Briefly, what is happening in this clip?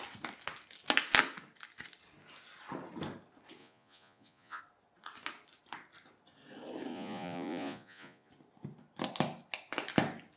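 Clear plastic wrapping and tape being pulled and peeled off a cardboard parcel by hand: irregular crinkling and crackling, with several longer tearing rasps.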